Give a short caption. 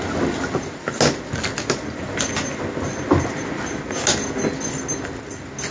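Cardboard jigsaw puzzle pieces being handled and pressed down on a wooden tabletop: a handful of faint, irregular taps and clicks.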